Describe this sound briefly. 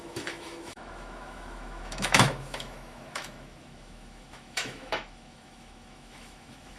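Glass loaf dish and oven tray knocking and clacking as they are slid into a countertop oven and the door is shut.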